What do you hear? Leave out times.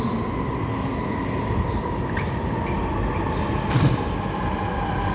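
Sydney Metro Alstom Metropolis driverless train arriving at an underground platform: a steady rumble with a multi-tone motor whine that slowly falls in pitch as the train brakes.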